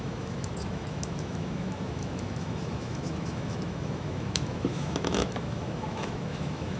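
Small precision screwdriver turning tiny screws into a 3D-printed plastic part: faint scratchy clicks and creaks, with a short louder clatter about four and a half seconds in. A steady low hum lies underneath.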